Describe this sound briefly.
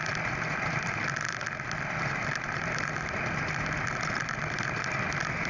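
Small single-cylinder two-stroke clip-on engine of an ABG (Velo) VAP moped running steadily under way, an even, fast buzz that holds its speed throughout.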